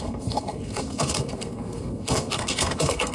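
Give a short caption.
Typing on a computer keyboard and clicking a mouse at an office desk: irregular clusters of key clicks over a low steady room hum.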